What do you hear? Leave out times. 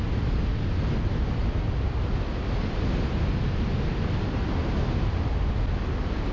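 Steady wind buffeting on a car-mounted GoPro's microphone over the low rumble of the car driving, with no breaks or distinct events.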